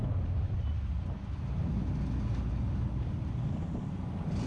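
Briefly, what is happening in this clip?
Sportfishing boat's engines running with churning water at the stern and wind buffeting the microphone; a couple of brief hissing surges of water come through over the steady rumble.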